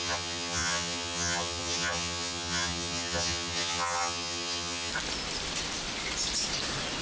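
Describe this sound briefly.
Irregular light clicks and taps of food being prepared by hand, over a faint outdoor hiss.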